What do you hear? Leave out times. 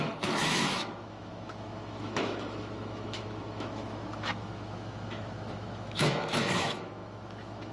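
Cordless impact driver running sheet-metal screws out of a condensing unit's steel panel, in three short spells.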